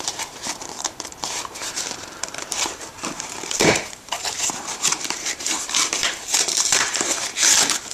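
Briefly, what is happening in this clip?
Cardboard mailing box being pried and torn open by hand: rustling and scraping of cardboard, broken by sharp snaps and tearing as the flaps come apart.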